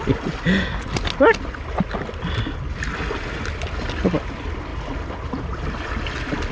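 Small waves lapping and gurgling against sea rocks over a steady low wash, with scattered light clicks of handling; a short vocal sound that rises and falls comes about a second in and is the loudest moment.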